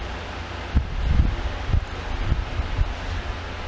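Hands gripping and twisting a small plastic toy capsule egg to pry it open: a low handling rumble with a few dull thumps, about a second in, around a second and a half, and again near two and a half seconds.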